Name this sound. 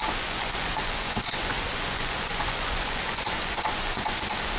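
computer keyboard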